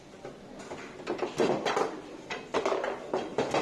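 Foosball game in play: sharp clacks of the ball being struck by the rod men and hitting the table walls, with the rods knocking against the bumpers. Fairly quiet for the first second, then several quick clusters of knocks.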